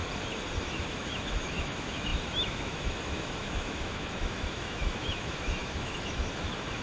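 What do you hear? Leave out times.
Steady outdoor ambience of a shallow river flowing, with a low, uneven rumble on the microphone and a few faint bird chirps.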